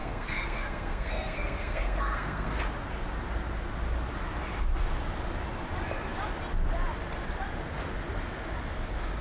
Via Pasquale Besenghi, Trieste - remoteness, yard, kids, swing
Trieste, Italy, 7 August 2013